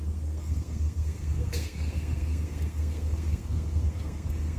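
Diesel engine of a passenger train standing at the platform, idling with a steady low rumble. A brief click comes about one and a half seconds in.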